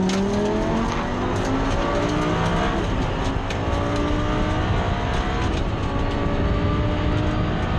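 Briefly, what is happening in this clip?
Race car engine heard from inside the cockpit, accelerating hard through the gears: the revs climb again and again, dropping back at each upshift.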